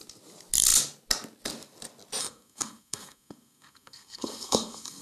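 Cardboard jersey box being handled and opened: a sharp scrape about a second in, then a run of short scratching strokes, and a rustle near the end.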